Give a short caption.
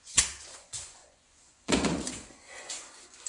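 Handling noises: scattered clicks and knocks.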